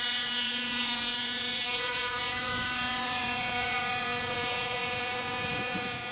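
Cox Black Widow .049 two-stroke glow engine on a small RC plane in flight, running as a steady high-pitched buzz that fades slightly near the end as the plane flies off.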